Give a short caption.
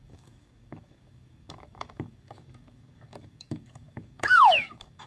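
AA batteries being pressed into a plastic toy's battery compartment: a series of light clicks and knocks against the spring contacts and casing.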